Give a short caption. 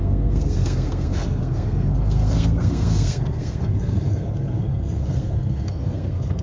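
Dacia Sandero Stepway heard from inside the cabin while driving slowly on a snowy track: a steady low engine and tyre drone, with scattered sharp knocks and rattles from the car over the uneven ground.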